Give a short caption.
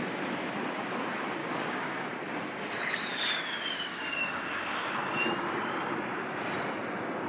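Bluebird K7 hydroplane's Bristol Siddeley Orpheus jet engine running as the boat travels at speed across the water, a steady dense rush of jet noise.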